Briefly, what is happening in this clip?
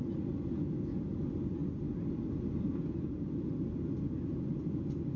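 Steady cabin noise inside a Boeing 737-800 in flight: a dense, even low rumble of its CFM56-7B jet engines and the air rushing past the fuselage.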